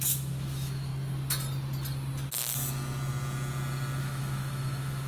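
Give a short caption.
Electric arc welding on a car's tube-frame bars: a steady, even buzzing hum from the arc and welder.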